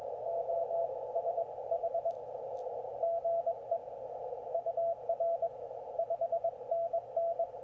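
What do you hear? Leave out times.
CFT1 CW transceiver's speaker playing received Morse code: a single tone keyed on and off over a narrow band of receiver hiss.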